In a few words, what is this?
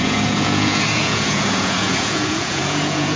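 vehicle engine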